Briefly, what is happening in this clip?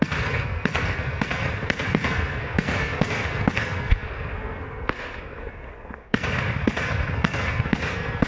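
Daytime fireworks display: aerial shells bursting in a rapid series of sharp bangs over dense crackling.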